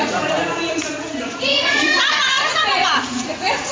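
Children's high-pitched voices chattering and calling out, loudest in the middle, with a short click about a second in.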